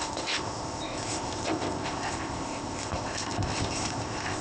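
Hand die in a die stock cutting a thread on a tough EN16T steel stud held in a bench vise: faint, irregular clicks and creaks as the stock is turned, over a low steady hum.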